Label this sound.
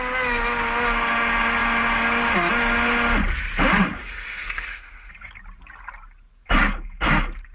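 RC boat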